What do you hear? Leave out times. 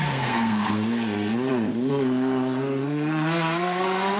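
Honda Civic four-cylinder rally car engine revving hard, its pitch climbing and dropping over and over through gear changes and braking into corners.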